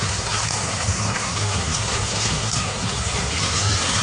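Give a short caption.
Vegetable Manchurian balls shallow-frying in hot oil in a pan.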